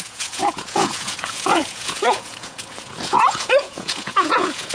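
A dog whining and yipping in a string of short, pitched calls, roughly two a second, many bending up and then down in pitch.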